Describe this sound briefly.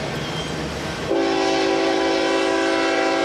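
Freight train cars rolling past with a steady clatter and rumble of wheels on rail, while a diesel locomotive's air horn sounds as an approaching BNSF train nears.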